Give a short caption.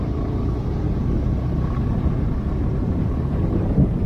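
Road vehicles passing close by.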